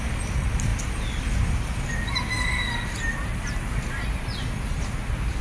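A rooster crowing once, about one and a half seconds in, a single call lasting about a second, over a steady low rumble.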